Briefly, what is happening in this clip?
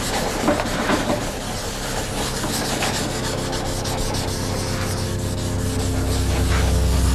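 A non-abrasive finishing sponge rubbing oil tint into the grain of a bare oak tabletop in circles, making a continuous scrubbing swish.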